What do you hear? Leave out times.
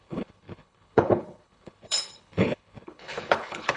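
A metal spoon in a bowl.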